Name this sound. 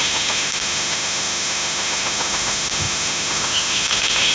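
bird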